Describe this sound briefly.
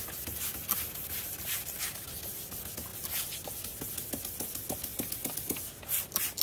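Back-and-forth rubbing strokes on a plastic headlight lens, in quick runs of several strokes with steadier rubbing between them.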